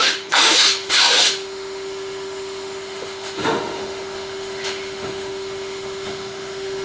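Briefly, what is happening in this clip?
Steady electric hum from workshop machinery.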